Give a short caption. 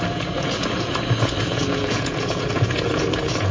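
Water boiling in a stainless steel pot with instant noodles cooking in it, a steady bubbling.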